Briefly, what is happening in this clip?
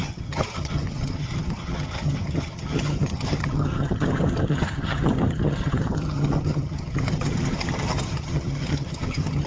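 Wind buffeting an action camera's microphone over the rumble and rattle of a mountain bike riding fast down a dirt trail, with scattered knocks from the bike over the ground.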